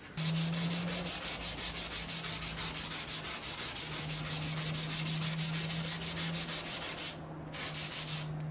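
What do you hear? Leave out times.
Hand-sanding primer-surfacer on a car body panel with a sanding block.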